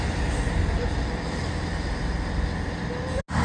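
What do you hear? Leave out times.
Northern Class 158 diesel multiple unit running into the station.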